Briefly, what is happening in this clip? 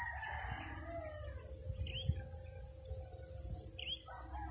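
Roosters crowing in the distance several times over a steady, high-pitched insect drone.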